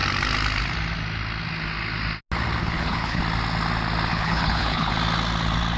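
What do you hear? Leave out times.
New Holland 8360's 7.5-litre six-cylinder turbocharged diesel running loud under load while pulling a sugar-beet trailer.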